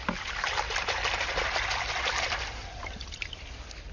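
Water splashing and trickling as a bunch of freshly pulled coriander is swished in a plastic bucket of muddy water, busiest for the first three seconds. There is a single sharp click near the end.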